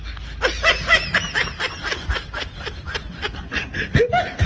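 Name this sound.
laughter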